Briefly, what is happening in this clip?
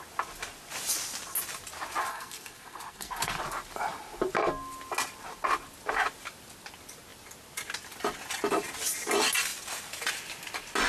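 Cordless drill running: two steady runs with a thin high whine early on.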